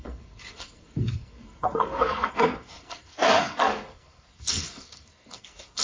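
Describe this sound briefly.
Handling sounds of unpacking.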